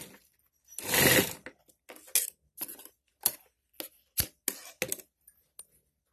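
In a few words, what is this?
sewing machine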